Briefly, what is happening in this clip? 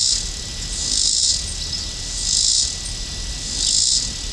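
A calling insect.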